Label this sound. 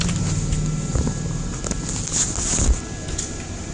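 keyboard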